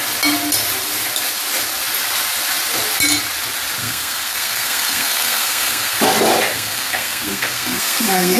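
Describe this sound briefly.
Soya chunks with tomato and onion sizzling in hot oil in a metal kadai while a perforated steel ladle stirs them, scraping and clicking against the pan.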